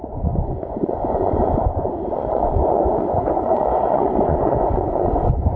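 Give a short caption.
Muffled underwater sound of water churning and gurgling around a submerged camera, steady and dull, with a couple of brief knocks.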